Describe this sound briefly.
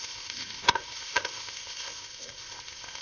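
Sliced pork belly stir-frying with basil and chili in a nonstick pan: a steady sizzle, with a metal spatula clicking and scraping against the pan many times.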